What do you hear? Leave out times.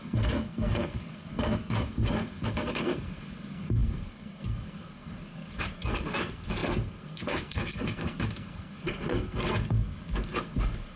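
Black felt-tip marker pen writing on a sheet of paper.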